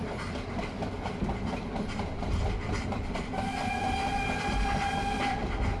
Grodzisk Wlkp, Kolejowa, Grodzisk Wielkopolski, Polska - Ol49-59 steam train.
Ol49-59 steam train from Grodzisk Wielkopolski to Wolsztyn leaving the platform.